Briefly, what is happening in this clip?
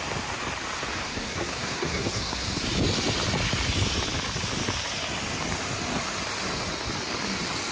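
Steady rain falling on wet paving.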